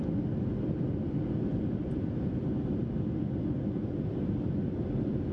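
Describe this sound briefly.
Steady cabin noise inside a Boeing 737-500 in flight: the low rumble of its CFM56-3 turbofan engines and airflow over the fuselage, with a faint steady hum.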